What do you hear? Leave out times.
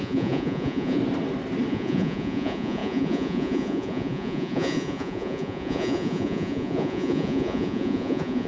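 Class 150 Sprinter diesel multiple unit running along the line: a steady underfloor diesel engine drone under wheel-on-rail rumble, with a few sharp clicks of the wheels over the track.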